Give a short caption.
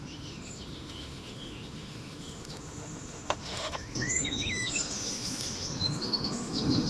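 Songbirds singing in two spells of rapid chirps and trills, with quieter outdoor background between them.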